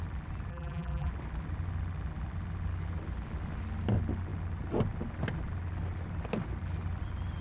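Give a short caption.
A steady low hum, like a distant motor, with several sharp knocks.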